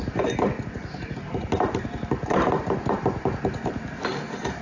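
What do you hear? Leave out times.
Wine cork on a wooden skewer tamping kinetic sand down inside a drinking glass: irregular taps and clinks against the glass.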